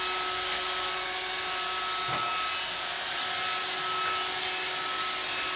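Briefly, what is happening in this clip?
iRobot Roomba robot vacuum running on hard tile: a steady whine with a high hum over the hiss of its suction and brushes, with a few faint ticks.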